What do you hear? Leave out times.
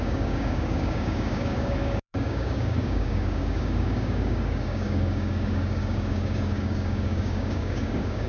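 Interior of a moving city bus: a steady low engine drone and road rumble.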